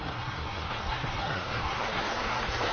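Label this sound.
pool water feature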